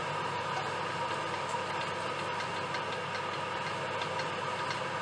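Octopus searing in a stainless steel pot in its own juices, a steady sizzle, with a few faint ticks of a knife and fork working against the octopus and pot.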